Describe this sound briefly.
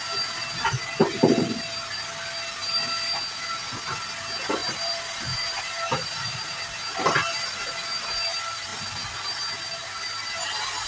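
A cordless stick vacuum cleaner running with a steady high whine and hiss. Scattered knocks and bumps sound over it.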